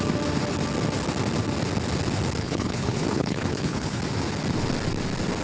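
Motorcycle riding at steady motorway speed, heard from a helmet-mounted camera: a dense low rush of wind buffeting the microphone with the engine and tyres underneath, a little louder about four and a half seconds in.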